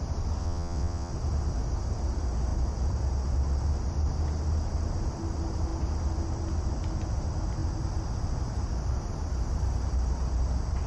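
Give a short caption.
Steady background noise with a low rumble and a continuous high hiss.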